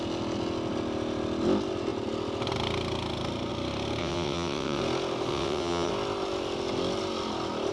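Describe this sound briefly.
Off-road vehicle engine running under load close to the microphone, its pitch rising and falling with the throttle.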